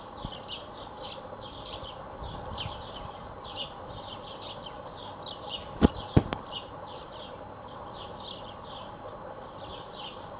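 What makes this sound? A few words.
animal chirps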